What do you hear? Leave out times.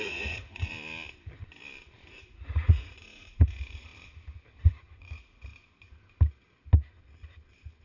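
Knocks, scrapes and clatter of a fallen dirt bike being handled and hauled upright.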